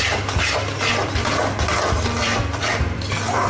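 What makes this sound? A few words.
spatula stirring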